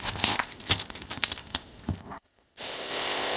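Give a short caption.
Close-miked eating of chocolate layer cake studded with M&M's candies: irregular crunching of the candy shells and soft chewing.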